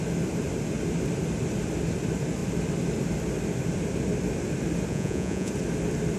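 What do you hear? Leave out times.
Steady cabin noise of a jet airliner in flight, heard from a window seat: a low, even rumble of the engines and rushing air.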